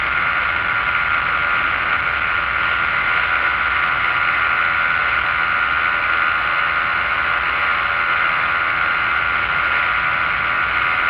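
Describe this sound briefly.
SYM XS125-K motorcycle's 125 cc single-cylinder engine running at cruising speed under a heavy rush of riding wind.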